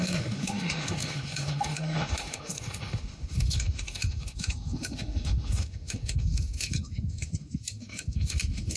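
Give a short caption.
Goat hair being cut with shears, several goats sheared at once: a fast, irregular run of sharp snipping clicks over a low rumble.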